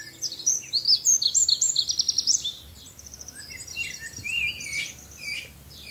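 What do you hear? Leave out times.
Songbirds singing and chirping.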